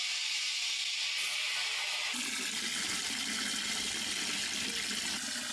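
Garden hose with a spray nozzle filling a large stainless steel boiling pot: a steady hissing spray on the bare metal that turns, about two seconds in, into a lower, fuller splashing gush as water collects in the pot.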